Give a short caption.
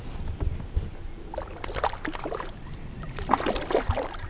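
A hooked fish splashing and thrashing at the water surface in repeated bursts as it is played on a float rod, over a steady low rumble.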